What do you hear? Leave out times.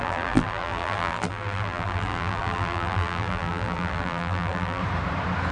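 Steady background rumble with three sharp clicks from handling an open car door.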